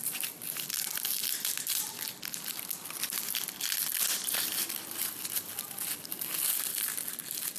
Garlic roll and peel
garlic rolling on wood table and peeling
garlic, peel, roll